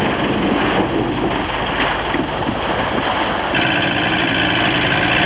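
Wind and water noise around an inflatable boat, then about two-thirds of the way in a switch to an outboard motor running steadily as the boat moves through choppy water.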